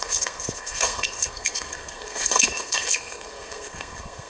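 Tennis balls struck by rackets and bouncing on a hard court: a sharp pop about a second in and a run of quicker knocks around two and a half to three seconds, with a few short high squeaks.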